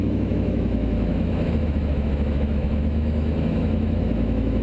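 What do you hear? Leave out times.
Supercharged 2-valve V8 of a Ford Lightning pickup (RGR-built, Kenne Bell 2.8 blower) running on the dyno at a raised idle.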